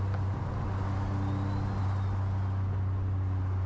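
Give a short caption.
Turbocharged VQ35DE V6 of an Infiniti G35 coupe droning at steady revs, heard from inside the cabin.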